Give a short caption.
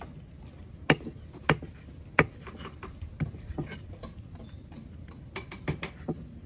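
Knife blade chopping through raw spring rolls onto a wooden block.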